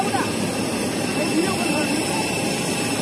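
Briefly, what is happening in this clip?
Jet aircraft noise on the airport apron: a loud, even rush with several steady high-pitched whining tones over it.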